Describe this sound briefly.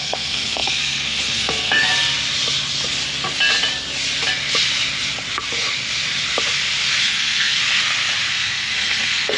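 Cubes of meat sizzling in hot oil in a metal frying pan over campfire coals, with a few sharp knocks of a wooden spoon against the pan as the meat is stirred.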